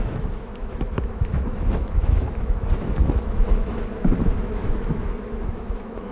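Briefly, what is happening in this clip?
A colony of European honeybees humming steadily over an opened hive box, with a few light knocks from the wooden frames being handled.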